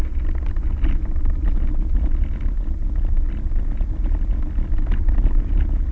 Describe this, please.
Sound effects > Vehicles
Jeep-4xe-GravelRoad-ContactMic-F2025
Contact microphone attached to the dashboard of a jeep hybrid; driving slowly along a gravel road. There is a deep rumble.
jeep, gravel, drive, rumble